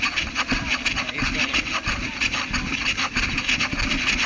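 Footsteps and jostling knocks on a moving body-worn camera's microphone, with rumble and rustle from wind and handling as its wearer hurries along a cobbled street.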